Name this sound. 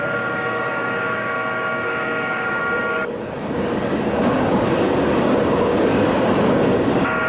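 train horn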